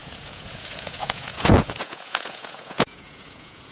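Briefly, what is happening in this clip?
Chicken and vegetables sizzling on a grill grate over a crackling wood fire.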